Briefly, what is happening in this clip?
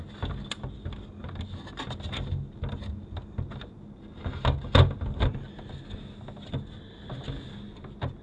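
Hands handling an opened car DVD entertainment unit on a wooden table, working a flat ribbon cable into its metal-and-plastic housing: irregular clicks, taps and knocks with soft rubbing between them, a few louder knocks scattered through.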